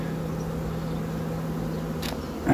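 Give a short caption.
Honeybee swarm buzzing steadily as the bees crowd on the ground and into a swarm box, with some flying around.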